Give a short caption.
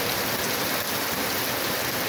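Heavy downpour.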